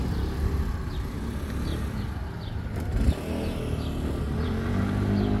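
A motor vehicle's engine running close by, its note rising and growing stronger about four and a half seconds in, with faint short high chirps recurring over it.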